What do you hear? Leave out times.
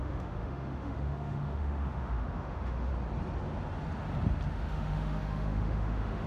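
Street traffic.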